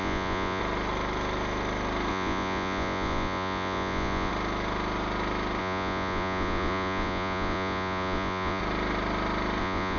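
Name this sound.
engine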